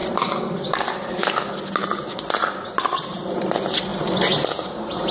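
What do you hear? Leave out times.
A pickleball rally.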